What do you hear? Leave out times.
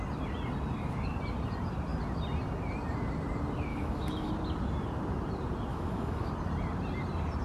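Small birds chirping on and off over a steady low background rumble.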